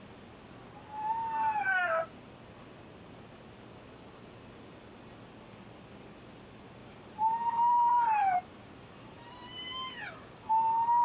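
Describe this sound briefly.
Tabby cat meowing over and over.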